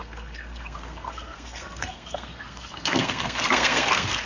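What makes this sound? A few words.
fish splashing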